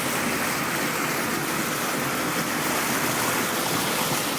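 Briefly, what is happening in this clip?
Water rushing and lapping against the hull of a moving felucca, with wind noise and a faint, steady engine hum underneath.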